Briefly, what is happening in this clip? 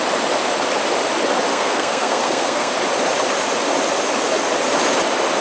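Shallow rocky stream flowing over stones in a steady rush of water.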